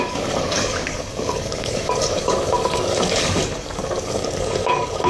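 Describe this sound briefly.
Wooden spoon stirring a thick meat curry in a clay pot, knocking sharply against the pot's clay sides several times, over a steady sizzle of the simmering gravy.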